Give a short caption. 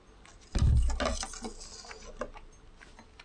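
A cat licking a liquid treat from a shallow metal tin lid on a hard tabletop: a run of small wet clicks and taps as the tongue and the lid touch, with the lid clinking now and then.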